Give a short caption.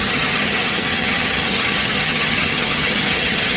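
Mazak Integrex 100-IV ST CNC turn-mill lathe powered up and running at rest: a steady hum with constant hiss, unchanging throughout.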